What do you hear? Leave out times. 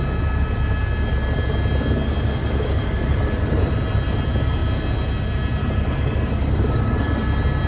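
Helicopter heard from inside the cabin while landing and settling on the pad: a steady deep rotor and engine drone with a steady high turbine whine over it.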